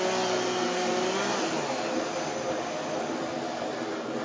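Two chainsaws cutting logs: a Poulan Pro gas two-stroke chainsaw running at high speed, and the whir of a Ryobi 40V cordless electric chainsaw. The gas engine's steady pitch breaks up about one and a half seconds in, leaving a rougher machine whir.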